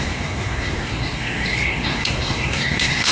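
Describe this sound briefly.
Birds chirping: short, high calls repeating over a soft outdoor hiss.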